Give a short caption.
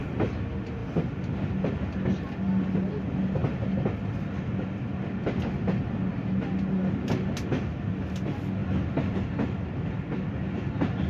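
Passenger train running along the line, heard from inside the carriage: a steady rumble of wheels on rail with scattered sharp clicks and a steady low hum underneath.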